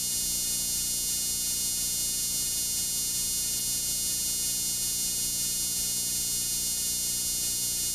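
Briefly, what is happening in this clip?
Steady hiss and hum of a blank stretch of videotape playing back static, unchanging throughout, with the hiss strongest in the highs.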